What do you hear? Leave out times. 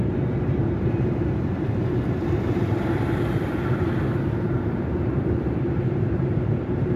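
Steady road and engine noise of a car cruising on a highway, a continuous low rumble.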